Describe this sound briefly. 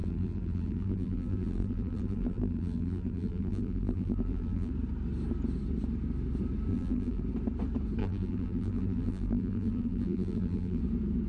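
ATV engine running steadily with the quad under way, a low, even drone that neither rises nor falls much.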